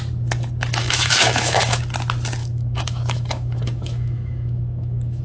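Foil wrapper of a Magic: The Gathering Modern Horizons 2 collector booster pack being torn open and crinkled, with a loud crinkling rush about a second in, then a few lighter crackles and clicks that fade out past the halfway point.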